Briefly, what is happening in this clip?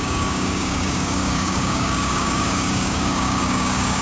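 Steady engine hum, unchanging throughout, over a wide hiss of outdoor traffic and wind.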